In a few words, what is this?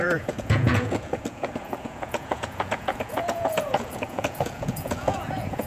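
people talking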